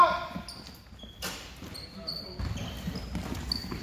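Basketball being dribbled and bouncing on a hardwood gym floor during play. Several short, high sneaker squeaks come in the second half.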